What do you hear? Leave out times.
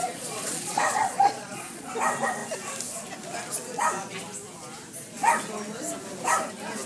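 A papillon, a small toy dog, barking repeatedly.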